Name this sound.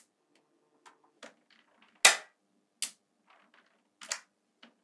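magnetic balls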